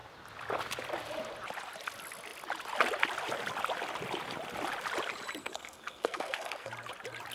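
Shallow creek water splashing and sloshing in many short irregular bursts, starting about half a second in: a wading angler's feet stepping through the water and a hooked smallmouth bass splashing at the surface as it is brought in.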